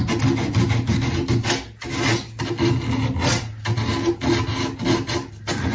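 Sandpaper rubbing around the cut end of a PVC drain pipe, in repeated scraping strokes about two a second with a brief pause about one and a half seconds in, smoothing off the burrs left by the saw.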